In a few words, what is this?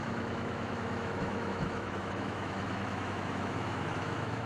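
tractor engine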